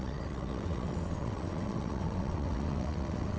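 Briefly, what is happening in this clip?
Cummins C8.3 diesel engine of a Nova Bus RTS transit bus, heard from inside the passenger cabin, running steadily as a deep drone that swells a little now and then. Faint high squeaks or rattles come through several times.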